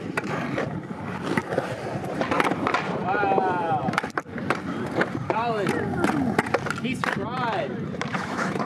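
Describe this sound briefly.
Scooter and skateboard wheels rolling over concrete in a skatepark bowl, with frequent sharp clacks of decks and wheels hitting the concrete. Voices and a laugh are heard in the background.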